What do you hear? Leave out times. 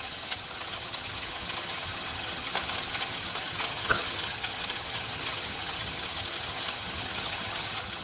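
Hot oil sizzling and crackling in a frying pan as dried Kashmiri chillies fry.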